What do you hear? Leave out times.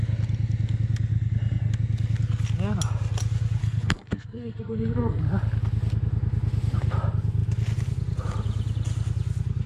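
ATV (quad bike) engine running steadily at idle, a low even drone with no revving.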